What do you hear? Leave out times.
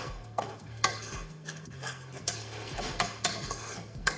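A utensil stirring pasta in a cooking pot, knocking and scraping against the pot in irregular clicks, over a low steady hum.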